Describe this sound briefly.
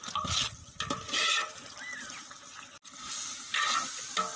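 Long metal spoon stirring thick biriyani masala in a large metal pot, scraping against the pot's sides and bottom in repeated, irregular strokes.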